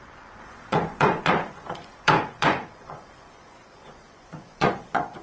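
A small hammer tapping a small nail into the wooden side bar of a Langstroth beehive frame: a quick run of about six sharp taps, a pause of about two seconds, then three more taps near the end.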